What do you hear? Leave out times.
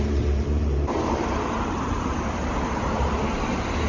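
Car driving on a road: a steady low engine and tyre rumble.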